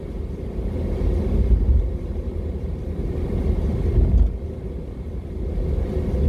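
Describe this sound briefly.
Car driving along a road.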